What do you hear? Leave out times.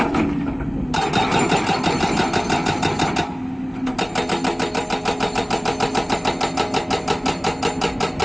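Hydraulic rock breaker on a JCB tracked excavator hammering rock in fast, even blows over the steady hum of the excavator's diesel engine.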